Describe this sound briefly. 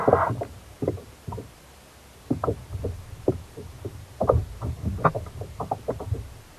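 Gear being handled and stowed on a sit-on-top fishing kayak: irregular small knocks, clunks and rattles against the plastic hull and fittings, with bursts of low water sloshing around it.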